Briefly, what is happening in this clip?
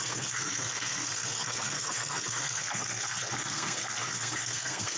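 Water running steadily into and through a fish-fry rearing tank, a constant even rush with no pauses.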